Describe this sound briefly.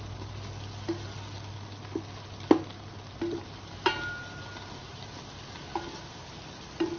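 Wooden spatula stirring fusilli in a metal rice-cooker pot, with scattered knocks against the pot.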